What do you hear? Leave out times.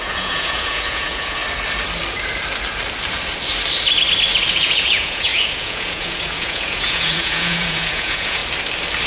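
Patties of minced beef, grated potato, onion and carrot frying in oil in a frying pan: a faint, steady sizzle.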